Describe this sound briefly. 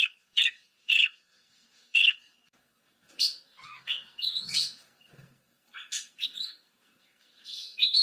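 Small birds chirping.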